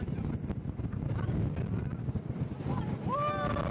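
Wind buffeting the microphone over the steady rush of a speedboat running fast across open sea. About three seconds in, a person's voice calls out in a long, held cry.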